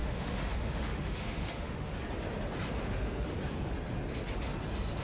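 Freight train of covered hopper cars rolling past close by: a steady rumble of wheels on rail, with occasional clacks as the wheels cross rail joints.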